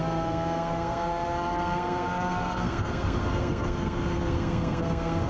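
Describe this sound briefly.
Comer two-stroke Kid Kart engine racing, heard from on board.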